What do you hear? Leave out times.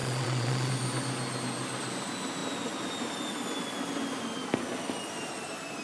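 Bosch WFF2000 washing machine's drum coasting down after a 1,000 rpm spin, its motor whine falling steadily in pitch and fading.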